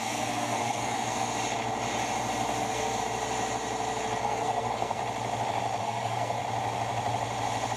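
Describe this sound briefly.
Belt grinder running with a piece of steel from an old scythe blade held against the belt, giving a steady motor hum under a grinding hiss.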